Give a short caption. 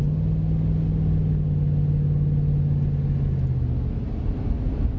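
Car cabin noise while driving: a steady road and engine rumble.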